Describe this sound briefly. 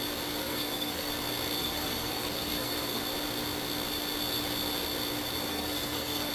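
Steady hiss with a constant high whine and a low hum, the self-noise of a wildlife trail camera's built-in microphone, with no distinct sounds standing out.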